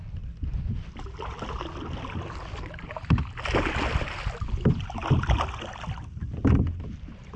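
Hooked bass splashing and thrashing at the surface right beside a kayak, with water sloshing and three sharp knocks spread through the middle and later part.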